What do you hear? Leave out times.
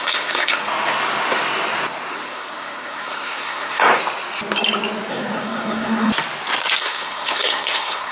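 Kitchen food-prep sounds: a hand peeler scraping and clicking against peaches in quick repeated strokes.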